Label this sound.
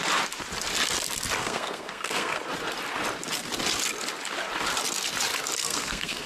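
footsteps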